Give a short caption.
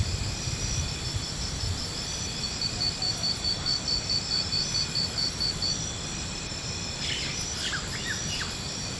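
Summer insects shrilling.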